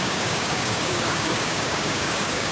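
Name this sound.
stream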